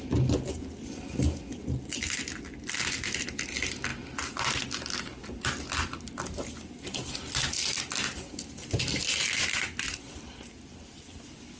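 Irregular crinkling and rustling handling noises as a painted canvas is spun by hand on a turntable, dying down near the end.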